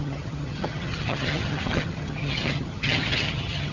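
Rustling and light crackling of a heap of pulled-up bean vines and leaves being handled, in soft irregular bursts with a few faint clicks.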